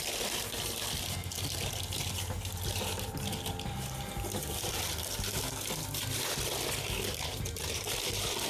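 Thin clear plastic packaging bag crinkling and rustling as it is handled, in irregular rustles that grow louder about two-thirds of the way through.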